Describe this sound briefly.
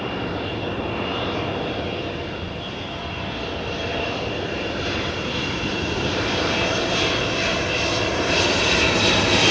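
A Boeing 777-200 airliner on final approach with its landing gear down.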